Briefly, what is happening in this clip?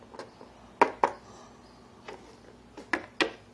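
Scattered sharp taps and knocks of a small plastic Littlest Pet Shop figure being handled and set down on a desktop, a few in quick pairs.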